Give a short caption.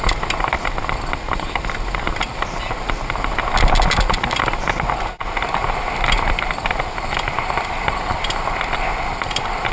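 Mongoose mountain bike being ridden on paved road: steady tyre and wind noise with scattered rattles and knocks from bumps.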